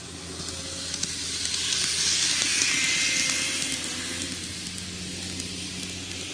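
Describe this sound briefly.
N-gauge model trains running on plastic-based track.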